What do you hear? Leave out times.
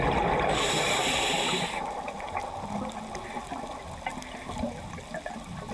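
A scuba diver breathing through a regulator underwater.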